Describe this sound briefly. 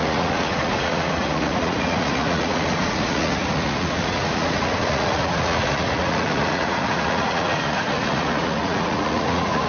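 Freight cars of a long general merchandise train rolling past: boxcars, tank cars and centerbeam flatcars. The wheel-on-rail noise is loud and steady.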